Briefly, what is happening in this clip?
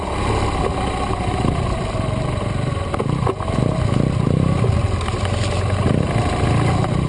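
BMW GS adventure motorcycle's engine running while it is ridden on a rough trail, the note rising and falling with the throttle.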